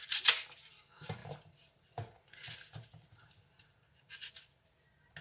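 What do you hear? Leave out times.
Small kitchen knife cutting pieces off raw apples held in the hand: several short cutting sounds separated by pauses.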